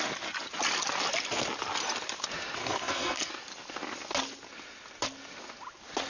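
Handling of a wet fishing setline at an ice hole: scattered rustles, small splashes and clicks, with two sharp knocks about four and five seconds in.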